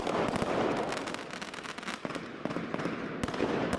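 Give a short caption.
Consumer firework batteries firing a finale barrage: aerial shells bursting in rapid, nearly continuous bangs and crackles.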